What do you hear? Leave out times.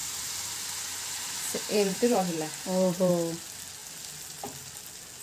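Pancake batter sizzling in hot melted butter in a nonstick frying pan: a steady high hiss. A voice speaks a few short phrases over it.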